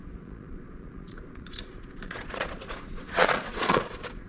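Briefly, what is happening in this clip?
A small cardboard candy box being torn open and handled.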